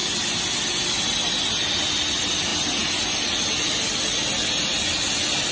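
PP hollow sheet extrusion line running: a loud, even machine whir and hiss with a faint steady hum underneath.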